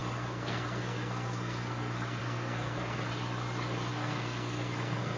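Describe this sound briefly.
Reef aquarium's water circulation running: steady trickling, pouring water over a steady low pump hum.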